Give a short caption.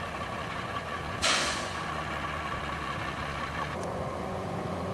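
Diesel engines of heavy logging equipment, a log loader and a logging truck, running steadily.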